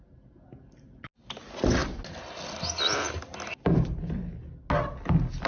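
A live Tasmanian giant crab being handled, its hard shell and claws scraping and knocking against a foam box and a plastic cutting board, with several sharp knocks.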